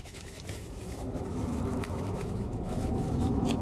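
Packaging being unwrapped from a boxed car part: continuous scraping and rustling that grows a little louder after the first second, with a few light clicks near the end.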